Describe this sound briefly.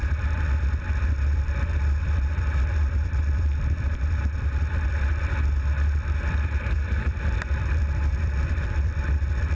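Wind buffeting the microphone of a handlebar-mounted GoPro as the bicycle rides along, a steady loud low rumble with hiss above it.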